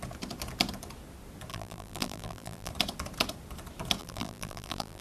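Typing on a computer keyboard: an irregular run of quick, faint key clicks.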